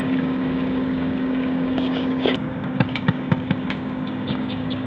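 Fish deep-frying in a wok of hot oil, a steady sizzle with a constant hum beneath. About halfway the hum drops out and the wood fire under the wok gives a few sharp crackles.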